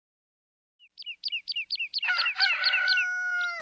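A rooster crowing: one call that holds and then falls away at the end, starting about two seconds in. It comes over a run of quick high bird chirps, about five a second, that begin about a second in.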